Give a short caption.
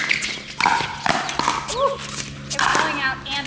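Pickleball paddles hitting a hard plastic pickleball during a doubles rally.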